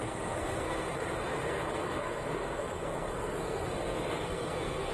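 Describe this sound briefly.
Boeing 777-300ER's GE90 jet engines on a landing pass.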